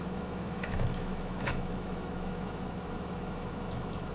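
A handful of faint computer mouse clicks, some in quick pairs, as list items and a button are clicked. A low steady hum runs underneath.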